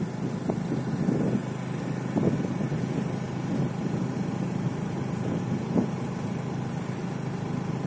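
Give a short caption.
Engine and road noise of a vehicle driving along, with wind gusting on the microphone.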